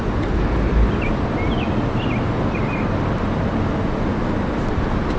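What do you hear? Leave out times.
Steady rushing of fast-flowing floodwater.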